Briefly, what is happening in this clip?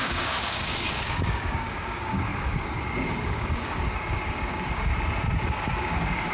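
Peterbilt 520 garbage truck's diesel engine running.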